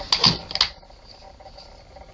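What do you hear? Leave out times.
Irregular plastic clicks, knocks and scrapes from a screw being driven into an RC buggy's plastic chassis with a screwdriver while the car is handled, over a steady faint hum.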